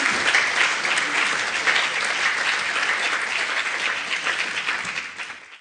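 Audience applauding, which fades and then cuts off sharply near the end.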